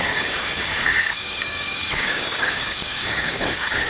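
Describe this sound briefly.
Band saw running with its blade cutting through a wooden board; a steady motor whine under repeated surges of cutting noise.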